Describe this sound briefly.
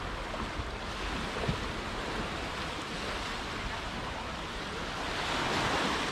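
Waves washing onto a sandy beach, with wind on the microphone.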